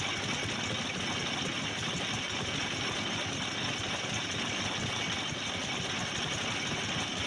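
Vintage Japanese stationary oil engines running steadily at idle.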